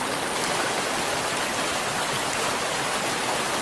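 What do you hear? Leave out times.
Steady rush of a flowing stream.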